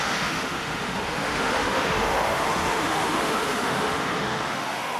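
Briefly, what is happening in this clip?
Road traffic passing on a two-lane highway.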